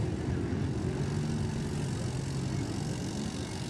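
ATV engine running hard as the quad spins doughnuts in deep mud, its note rising and falling as the rider works the throttle.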